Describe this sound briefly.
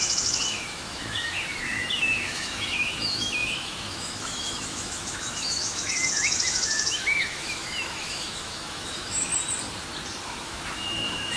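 Forest-and-birdsong soundscape from a relaxation app.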